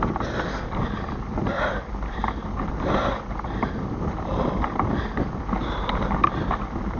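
Riding noise from a mountain bike going along a muddy, leaf-strewn dirt trail, heard from the handlebars: a steady low rumble of the tyres on the ground, with scattered small clicks and knocks from the bike.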